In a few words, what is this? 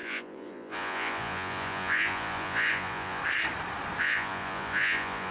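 duck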